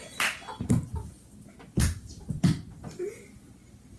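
Four sharp thumps, in two pairs about half a second apart, with about a second between the pairs.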